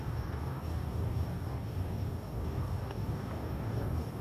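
Cricket chirping steadily in a high, even pulse, about four chirps a second, over a low background rumble.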